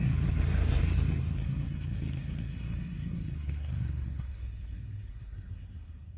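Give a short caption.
Honda Africa Twin adventure motorcycle's twin-cylinder engine revving as it pulls away on a dirt trail, its pitch climbing through the gears. It fades.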